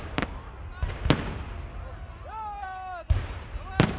New Year's fireworks, Severodvinsk, Russia - New Year's fireworks
New Year's fireworks.
Arkhangelsk Oblast, Russia, 1 January 2014, 02:10